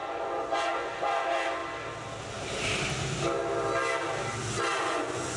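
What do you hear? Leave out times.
Train air horn sounding a chord of several notes.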